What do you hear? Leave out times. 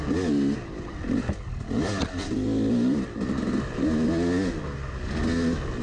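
Yamaha YZ250 two-stroke dirt bike engine, ridden on a dirt trail and revving up and down again and again, its pitch rising and falling with each twist of the throttle.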